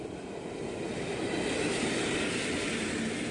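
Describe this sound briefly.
Two coupled WAG-7 electric locomotives running light past at speed, with wheel and rail noise.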